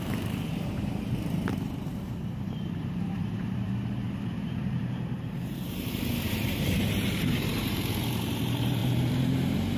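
Road traffic: cars, motorcycles and a truck driving past with their engines running, making a steady low hum. About five and a half seconds in, the background changes to more hiss.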